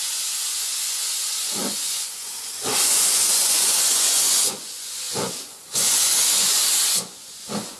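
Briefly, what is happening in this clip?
LMS Black Five two-cylinder 4-6-0 steam locomotive starting away: a loud hiss of steam from the cylinder drain cocks.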